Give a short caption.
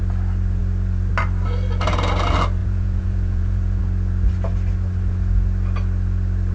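Steady low electrical hum.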